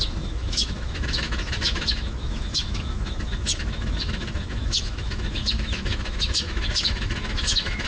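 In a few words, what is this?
animal squeaks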